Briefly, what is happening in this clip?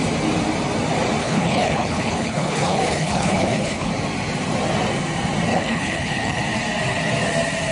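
Odakyu Line electric commuter train pulling in alongside the platform.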